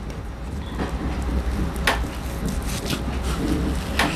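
A few short knocks of a kitchen knife against a cutting board while trimming a block of seared bonito, the clearest about two seconds in and just after four seconds, over a low steady hum.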